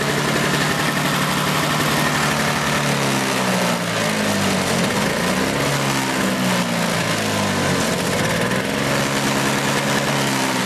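Toro CCR 2450 snowblower's 5 hp R-Tek two-stroke engine running at a steady speed. From about three seconds in, its speed surges up and down again and again.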